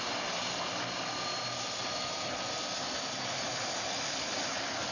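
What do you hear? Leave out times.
A Bell 206 JetRanger-type turbine helicopter runs steadily on the ground with its rotor turning. A high, steady turbine whine sits over the rotor and engine noise.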